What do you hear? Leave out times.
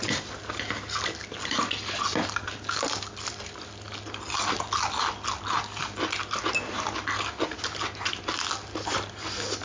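Close-up eating sounds of crispy fried chicken wings: irregular crunching bites, chewing and lip-smacking, with occasional clicks of chopsticks on bowls.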